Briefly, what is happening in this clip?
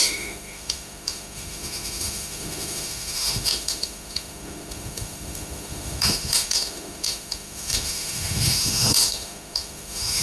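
A fluted pizza-cutter wheel rolling through thin rolled cookie dough on cling film, with faint scraping and scattered sharp clicks and taps as the cutter is set down, pushed and lifted.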